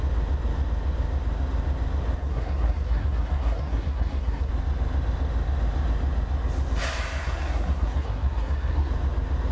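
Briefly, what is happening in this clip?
Diesel-electric freight locomotives idling at a standstill, a steady deep engine rumble.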